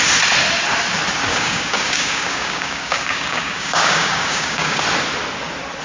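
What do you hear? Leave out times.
Ice hockey play at close range: skate blades scraping and hissing on the ice as players push around the goal, with sharp clacks of sticks and puck.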